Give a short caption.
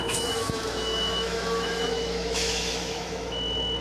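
M7 railcar's steady running hum.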